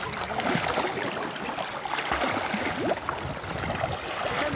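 Sea water splashing and lapping around a swimmer floating on an inflatable swim ring and kicking through the shallows, with one sharp click about two seconds in.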